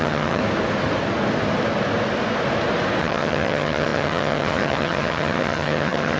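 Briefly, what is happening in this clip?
Model train running on its track.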